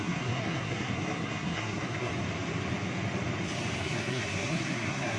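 Steady low rumbling noise of a gas stove burner under a wok of pigeons braising in spiced broth.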